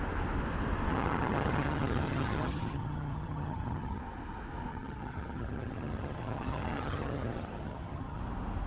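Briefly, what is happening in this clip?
City street traffic: cars and other motor vehicles driving past.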